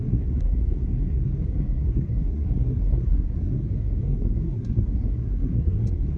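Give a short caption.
Airliner cabin noise on descent to land: the steady low rumble of the jet engines and rushing air heard from a window seat, with a faint steady high whine above it.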